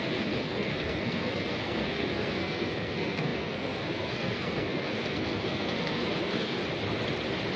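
Fast-flowing muddy river water rushing steadily past the concrete bank.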